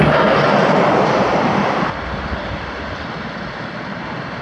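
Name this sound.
machinery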